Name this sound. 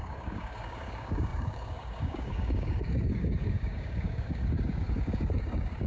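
truck engine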